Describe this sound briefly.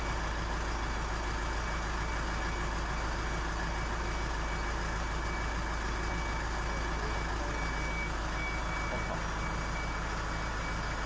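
Mobile stage truck's hydraulic system running with a steady hum, while a high-pitched warning beeper sounds repeatedly, as it does when the hydraulics move.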